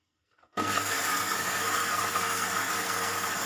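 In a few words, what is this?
mixer grinder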